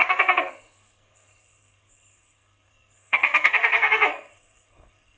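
Tokay gecko calling: a loud, rapid pulsed rattle of about a dozen pulses a second that ends just under half a second in, then a second rattle like it about three seconds in, lasting about a second.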